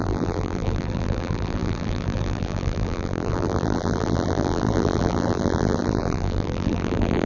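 Wind buffeting the phone's microphone, a steady low rush of noise.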